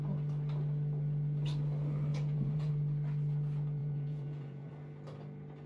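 Steady low hum of a small petrol generator, with about four short, sharp clicks. The hum grows quieter near the end.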